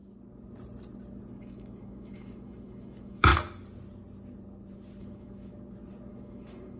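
Light handling clicks and rustles over a steady low hum, with one sharp, loud snap about three and a half seconds in.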